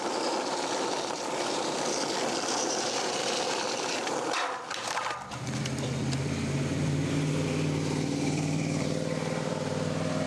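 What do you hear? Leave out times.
Skateboard wheels rolling over rough asphalt, with a few sharp clacks from the board.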